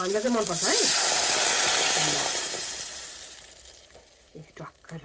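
Hot oil in a pan on a gas stove sizzling loudly as food goes in, the hiss swelling about half a second in and then slowly dying down. A few clicks follow near the end.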